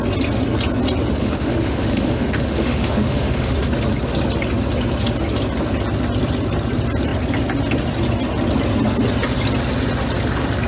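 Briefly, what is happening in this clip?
Aquarium water trickling and splashing steadily over a low hum from the tank's filter pump.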